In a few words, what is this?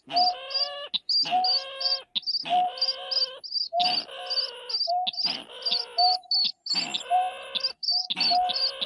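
bird calls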